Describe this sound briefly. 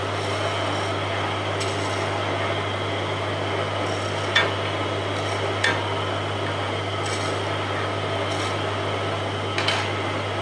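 Wood lathe motor running with a steady low hum while a hand-held turning tool cuts the spinning wooden spindle, a continuous scraping hiss. Three sharp clicks come in the latter half.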